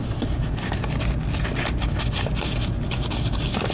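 Pokémon trading cards being handled and sorted by hand: a run of small clicks and rustles.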